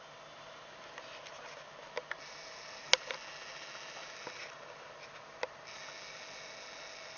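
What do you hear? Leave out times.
Handling noises from a plastic IV cannula being fitted in a small dog's foreleg.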